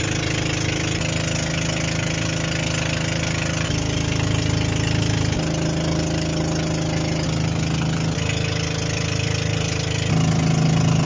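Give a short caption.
Outrigger fishing boat's engine running steadily underway, with water rushing along the hull.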